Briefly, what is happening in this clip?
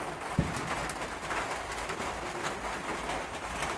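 Low bird calls over a steady background hiss, with a few short sharp clicks.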